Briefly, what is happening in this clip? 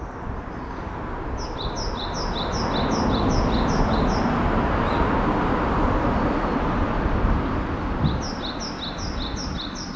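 A songbird calling in three runs of about seven quick, evenly spaced high chirps.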